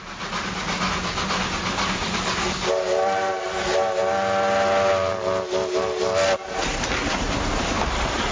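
Freight train rumbling past as a diesel locomotive's multi-note air horn sounds a long chord about three seconds in, then a few short blasts. The horn breaks off suddenly near seven seconds, leaving the steady rumble of the train.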